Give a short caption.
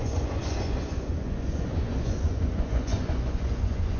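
Double-stack container train of well cars rolling past close by: a steady heavy rumble of steel wheels on rail, with high-pitched wheel squeal coming and going and occasional sharp clanks.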